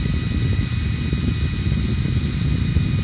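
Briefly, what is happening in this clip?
Makita DTD172 18V brushless cordless impact driver spinning freely with no load, in five trigger pulls.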